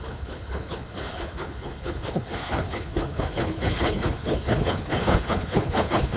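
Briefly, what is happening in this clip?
Bulleid three-cylinder light Pacific steam locomotive 21C127 pulling a train away: a rapid, even chuff of exhaust beats over a steady hiss of steam, the beats coming quicker and growing louder as the engine draws near.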